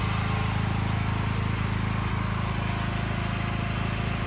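A 10 kVA portable petrol generator running, its engine holding a steady, even drone at constant speed.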